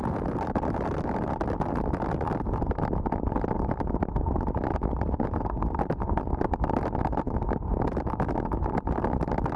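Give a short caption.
Steady rushing of wind over an action camera's microphone on a mountain bike ridden fast, mixed with the rumble of knobby tyres rolling over a gravel dirt road.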